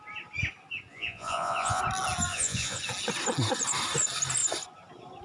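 Chickens clucking and small birds chirping. The calls grow louder and busier after about a second and a half, then stop abruptly near the end.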